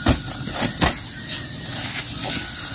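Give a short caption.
Insects chirring in a steady, high-pitched pulsing trill, with scattered light knocks and rustles of footsteps and handling among the vines.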